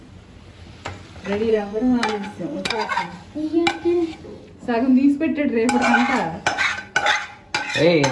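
Metal spatula stirring and scraping cooked chicken around a frying pan, then scraping it out onto a plate: a run of scrapes, clinks against the pan and squeaky scraping strokes, starting about a second in and easing off near the end.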